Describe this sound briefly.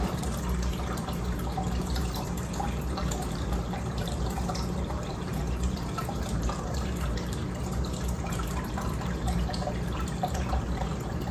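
Aquarium disc air stone bubbling: a steady trickle of fine bubbles with small scattered drips and pops, over a low steady hum.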